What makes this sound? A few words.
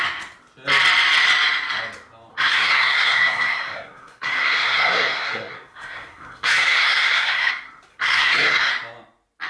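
parrot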